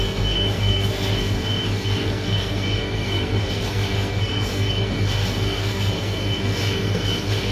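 Steady drone of a kitchen ventilation fan, a constant low hum with a faint high whine, with a few faint rustles of paper towel being spread on the counter.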